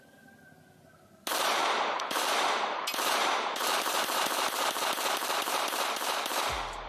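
Pistol fired in a rapid string of shots, several a second, starting about a second in and lasting about five seconds before the echoes die away.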